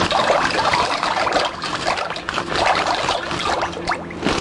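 Dry penne pasta dropped into a large pot of water: many small irregular splashes and light clicks as the pieces hit the water.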